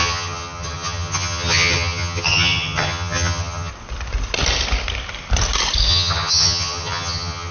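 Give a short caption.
Badminton rally on a wooden sports-hall floor: sharp racket strikes on the shuttlecock, short high shoe squeaks and heavy footfalls. The play comes in three busy stretches with short lulls between.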